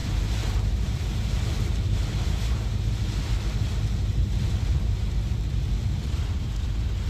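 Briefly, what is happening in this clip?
Car driving on a rain-soaked road in a storm, heard from inside the cabin: a steady low rumble of road and engine noise under a hiss of rain and spray.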